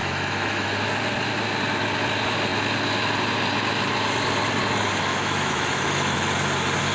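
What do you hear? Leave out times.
Sonalika DI 740 III tractor's diesel engine running steadily under load as it pulls a rotavator through a flooded paddy field for puddling. It grows steadily louder as the tractor comes closer.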